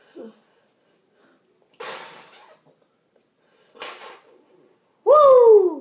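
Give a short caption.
A boy's exaggerated breathing after drinking water.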